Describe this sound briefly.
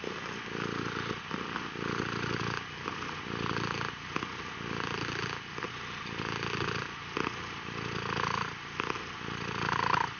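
Domestic cat purring steadily and softly while being stroked.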